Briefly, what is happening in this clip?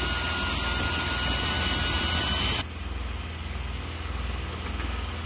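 Cordless power ratchet running on the thermostat housing bolts of a Chevy Cruze 1.4 engine, its motor whine rising in pitch as a bolt spins loose.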